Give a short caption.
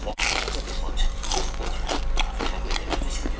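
Close-miked biting and chewing of crispy deep-fried food, a quick run of sharp crunches throughout.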